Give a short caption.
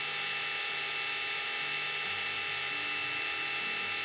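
Electric drill running steadily at constant speed, turning a priming shaft that drives the oil pump of a Chrysler 440 big-block engine, pre-lubing the engine: the oil galleries are filled and oil is coming up through the lifters under good pressure.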